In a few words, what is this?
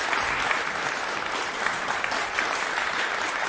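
applause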